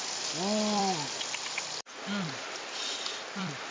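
Steady rushing hiss of running stream water, with a man's wordless hummed "ooh" rising and falling about a second in and short falling grunts later; the sound drops out for an instant about halfway at a cut.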